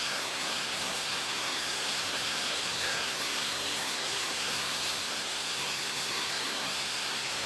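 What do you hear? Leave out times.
Steady rain falling on a wet tiled courtyard and potted plants, an even, unbroken hiss.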